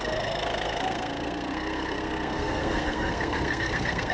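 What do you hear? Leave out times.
Go-kart engine running under throttle, heard from the driver's seat: its pitch climbs and holds high on the straights.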